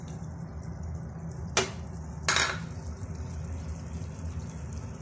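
A kitchen utensil knocks against a nonstick frying pan twice, sharply, a little under a second apart about one and a half seconds in, the second knock slightly longer. A steady low hum runs underneath.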